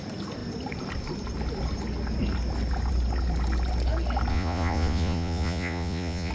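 Water trickling and pouring steadily from a bamboo spout into a stone shrine water basin.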